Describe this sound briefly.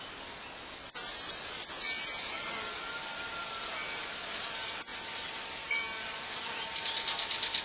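Outdoor birdsong ambience.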